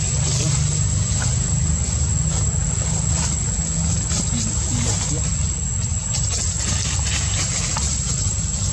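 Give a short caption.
Outdoor ambience: a steady high-pitched insect drone over a low rumble, with scattered faint clicks.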